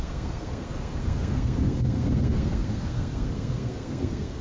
Whitehill, Nova Scotia, Canada
A summer thunder storm passes through rural Pictou County Nova Scotia.
Subd. B, NS, Canada